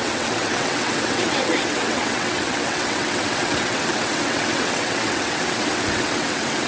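Heavy rain falling in a downpour, a steady, unbroken hiss.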